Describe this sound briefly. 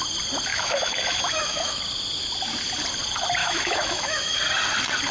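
Lake water splashing and sloshing in irregular bursts while fishing with a triangular push net, over a steady high-pitched whine.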